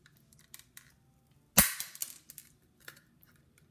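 Handheld hole punch snapping shut once through the wall of a paper cup: a single sharp snap a little under two seconds in, followed by a few faint clicks.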